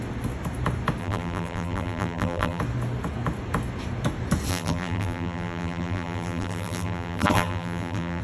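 Hands pressing and rubbing dry seasoning into a raw rack of ribs on a plastic cutting board, with light scattered taps and ticks, then one sharp loud slap of the hands about seven seconds in, over a low steady hum.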